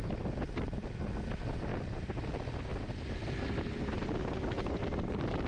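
Wind rushing over the microphone of a motorcycle being ridden at speed, loud and steady, with the engine running underneath.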